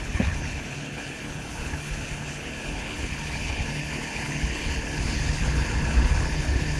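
Twin 150 hp outboard motors running at cruising speed, a steady low drone, with the hiss of water rushing past the hull.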